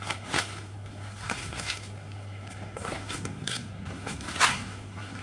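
Plastic bubble wrap crinkling and crackling in irregular bursts as it is slit with a box cutter and pulled open by hand, with one sharper crackle about four seconds in. A steady low hum runs underneath.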